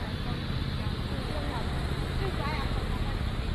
Zhongxing Rd., Jincheng Township - Walking in the Street
Walking in the Street, Traffic Sound